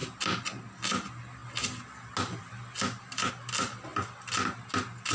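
Large kitchen knife slicing small onions on a plastic cutting board: sharp knocks of the blade striking the board, about two or three a second, unevenly spaced.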